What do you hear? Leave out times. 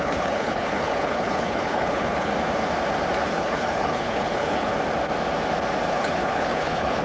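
Class 47 diesel-electric locomotive's Sulzer twelve-cylinder engine idling steadily while the locomotive stands.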